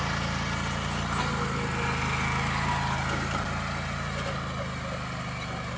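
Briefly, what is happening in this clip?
John Deere riding lawn tractor engine running steadily as the tractor drives off towing a dump cart.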